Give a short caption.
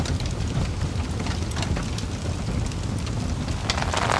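Rain falling on a tent, with scattered drop clicks.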